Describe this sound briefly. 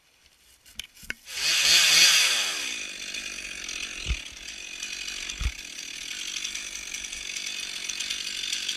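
Short bursts of rustling and scraping from dry palm fronds and fibre being handled.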